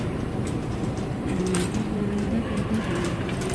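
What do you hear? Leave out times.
Shopping cart rolling over a store floor: a steady low rumble with clicks and rattles from the wire basket.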